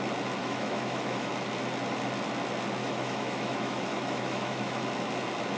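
Steady low hum and hiss of background room noise, unchanging throughout.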